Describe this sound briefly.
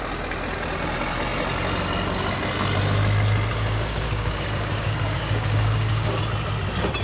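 Scania 144C 530 heavy recovery truck's V8 diesel idling steadily.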